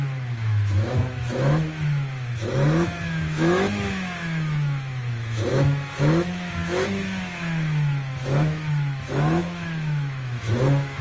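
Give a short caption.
2015 Mazda 3's four-cylinder engine being free-revved over and over in short blips through an aftermarket full exhaust with dual exits.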